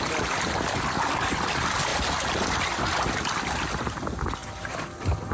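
Wind noise on the microphone and splashing water from a boat under way at sea.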